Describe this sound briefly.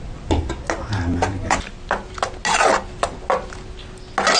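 A metal spoon clinking and scraping against a metal pan and a glass jar while salt is spooned in and grated tomato is stirred: a run of sharp clinks with a couple of longer scrapes.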